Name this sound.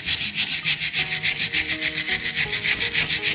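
hand scrubbing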